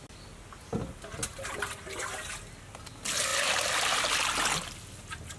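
Water gushing into a stainless steel bowl to rinse a peeled eggplant, starting suddenly a little past the middle and stopping about a second and a half later. Before it, a knock and some small handling sounds.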